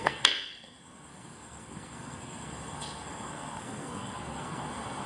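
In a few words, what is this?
climbing hold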